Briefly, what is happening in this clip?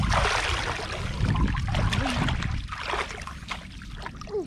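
River water splashing and sloshing around people wading in it.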